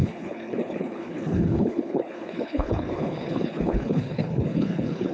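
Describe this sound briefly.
Wind buffeting the microphone in irregular low gusts, with a few faint knocks.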